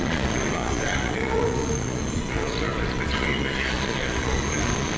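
R142A subway train pulling away into the tunnel, its wheels rumbling steadily on the rails and slowly fading. A brief wheel squeal comes about one and a half seconds in.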